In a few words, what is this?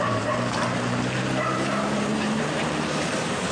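van engine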